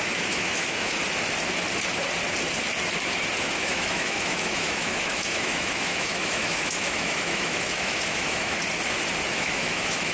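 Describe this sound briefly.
Steady rain falling on broad banana leaves and palm fronds.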